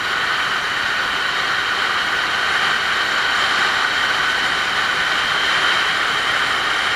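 A Yamaha Axis 90 scooter under way: a steady hiss of wind and road noise with its small two-stroke engine running evenly beneath it, the engine now running properly after its clogged air-cleaner-box intake was cleared.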